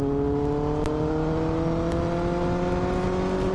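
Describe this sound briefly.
Kawasaki ZX10R's inline-four engine pulling at highway speed.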